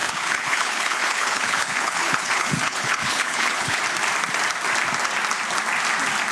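Audience applauding at the end of a talk, a steady patter of many hands clapping.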